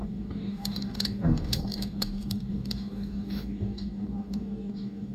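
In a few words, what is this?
toy car handling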